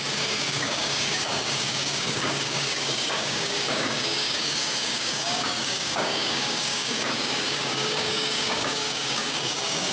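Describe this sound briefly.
Flow-wrap packing machine running as it wraps stacks of A4 paper in film.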